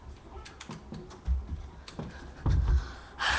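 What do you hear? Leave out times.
Scattered light clicks and taps close to the microphone.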